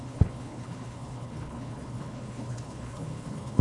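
Battered banana fritters frying in hot oil in a wok, the oil bubbling steadily while thin batter is drizzled in. There are two dull knocks, about half a second in and near the end, and right at the end there is a sharp burst of sizzling as more batter hits the oil.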